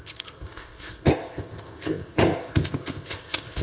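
Chef's knife chopping cooked bacon on a plastic cutting board. Two loud chops, then a quicker run of lighter chops near the end.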